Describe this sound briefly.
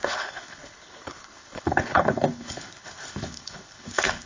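Large kitchen knife cutting raw beef into chunks on a wooden board: repeated bursts of slicing and knocks of the blade against the wood.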